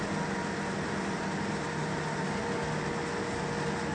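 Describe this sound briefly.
Steady cabin noise inside a Boeing 787-9 taxiing on its Rolls-Royce Trent 1000 engines at low thrust: an even hum and hiss with a constant whine running through it.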